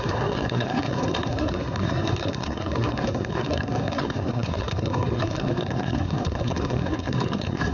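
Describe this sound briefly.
Car interior while driving slowly: a steady engine hum and tyre and road noise heard through the cabin, the engine note rising and falling gently with speed.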